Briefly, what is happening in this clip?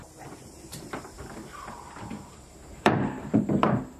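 Pneumatic nailer driving framing nails into wooden deck boards: a string of about ten sharp bangs at irregular spacing, a few closely paired.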